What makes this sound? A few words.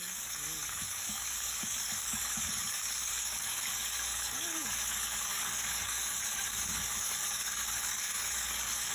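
deep fryer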